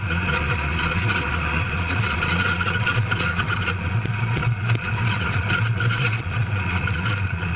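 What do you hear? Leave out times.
Desert race car's engine running hard at speed, heard from inside the cockpit, with frequent knocks and rattles from the chassis and cage over rough off-road ground.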